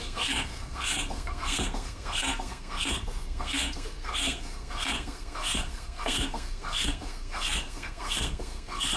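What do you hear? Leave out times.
Bicycle hand pump inflating a newly fitted inner tube.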